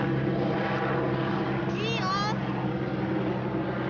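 A steady low engine drone, even and unchanging, with a short high warbling call about two seconds in.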